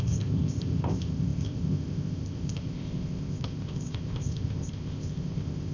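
Fingertips dabbing and blending foundation on a face: faint, irregular small clicks and soft skin ticks, a few a second, over a steady low room hum.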